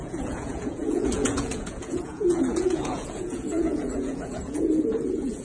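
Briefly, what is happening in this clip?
A flock of domestic homing pigeons cooing continuously, many overlapping low coos, with scattered sharp wing flaps as birds take off and land.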